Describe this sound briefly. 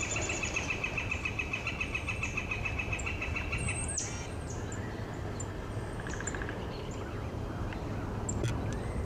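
Wild songbirds calling.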